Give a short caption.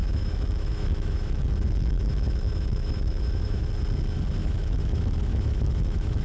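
Helicopter in flight: a steady heavy rumble with a constant turbine whine.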